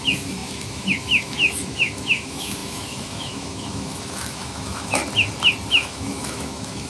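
Ducklings peeping: short, high chirps that each fall in pitch, faint, in two quick runs, one at the start and one about five seconds in.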